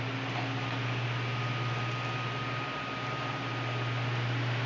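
Mallory Delfos TS electric pedestal fan running on its third speed: a steady rush of air over a low motor hum, slowly growing a little louder.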